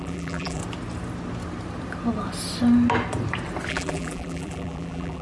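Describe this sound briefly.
Kitchen cooking sounds: scattered clinks and knocks of utensils and dishes with some liquid sounds, over a steady low hum.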